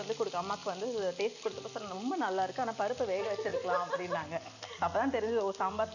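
Chopped onions sizzling as they fry in oil in a pan, under a louder pitched sound that rises and falls throughout.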